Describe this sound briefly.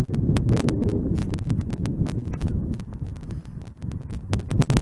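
Outdoor recording of a large flock of golden plovers wheeling overhead: a dense low rush full of sharp crackling clicks.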